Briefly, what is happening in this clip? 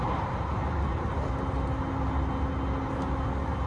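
Running noise heard inside a JR East E721 series AC electric multiple-unit train at speed.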